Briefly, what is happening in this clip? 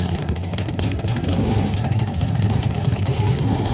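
Drag-race car engine running loudly at idle, revved in short throttle blips several times so the pitch rises and falls.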